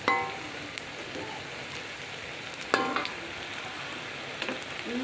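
Oil sizzling steadily in a steel wok as slabs of food deep-fry. A metal spatula clanks against the wok twice, about half a second and two and a half seconds in, and each clank leaves a brief metallic ring.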